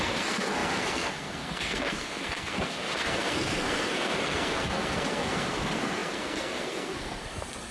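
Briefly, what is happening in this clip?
Small waves breaking and washing up the sand at the shoreline, with wind gusting on the microphone.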